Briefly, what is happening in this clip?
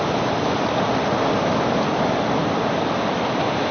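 Ocean surf breaking, a steady, even wash of waves.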